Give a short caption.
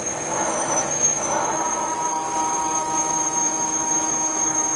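Pillar drill running and its bit cutting through a steel flange, a steady high-pitched squeal over the motor's hum.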